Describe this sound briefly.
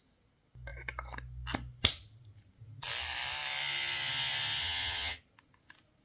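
Plastic clicks and snaps as the Philips SatinShave Essential's battery compartment is pushed shut.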